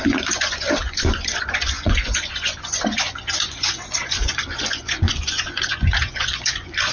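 Several four-week-old puppies lapping and smacking at wet mush in a foil pan: many small, irregular wet clicks and slurps.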